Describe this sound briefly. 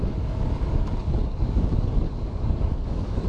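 Wind rushing over a helmet-mounted microphone on a Honda VFR1200X cruising down the road, with the bike's V4 engine running steadily underneath.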